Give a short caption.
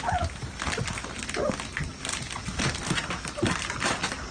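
Airedale terrier puppies treading and nosing on bubble wrap: the plastic crinkles and crackles in many small snaps.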